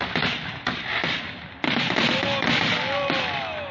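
Aerial fireworks bursting: sharp bangs and crackles, a few spaced out in the first second, then a rapid volley about two seconds in.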